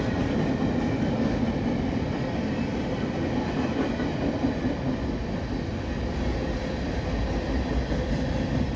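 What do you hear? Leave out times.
Cars of a CSX mixed manifest freight train rolling past close by: steady, loud wheel-on-rail noise and rumble from the passing hoppers, tank cars and boxcars.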